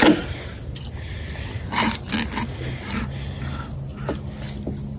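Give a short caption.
Fillet knife and hands working a tripletail on a wooden cutting board: scattered knocks and scrapes.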